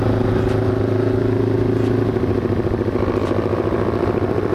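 Bored-up Yamaha Vixion's single-cylinder four-stroke engine running steadily under way, its exhaust note pulsing rapidly.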